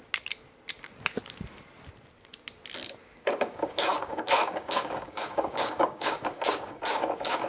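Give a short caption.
Ratchet clicking as it tightens the nut on a washing machine heating element, drawing the element's rubber seal tight in the tub. A few scattered clicks and knocks come first.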